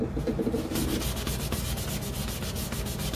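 A cloth wad rubbed back and forth in quick repeated strokes over a paper-collaged cardboard journal cover, working freshly sprayed coral ink stain into the paper.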